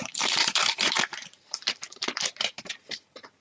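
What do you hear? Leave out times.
A trading-card pack's wrapper being torn open and crinkled by hand, in uneven bursts of rustling.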